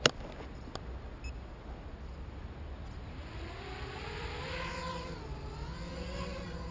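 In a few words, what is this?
quadcopter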